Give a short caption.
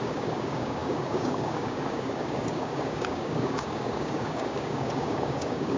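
Steady rushing noise like running water, with a few faint crisp clicks of boiled crab shell being picked apart by hand.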